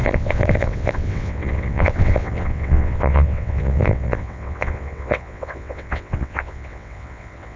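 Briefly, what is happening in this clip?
Car interior: low rumble of the car running, overlaid by many sharp clicks and knocks.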